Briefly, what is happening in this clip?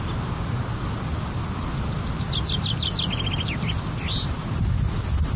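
European field cricket (Gryllus campestris) male singing at his burrow: an unbroken run of high, evenly spaced chirps.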